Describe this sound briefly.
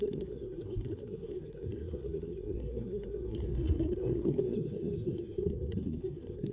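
Steady underwater bubbling and rushing of air escaping from helmet-diving (sea-walk) helmets fed by a surface air supply.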